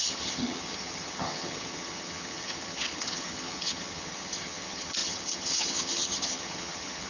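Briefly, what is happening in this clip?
Fingers handling and turning over a cardboard 2x2 coin holder: faint crinkles and sharp little clicks of the cardboard and its plastic window, in short clusters.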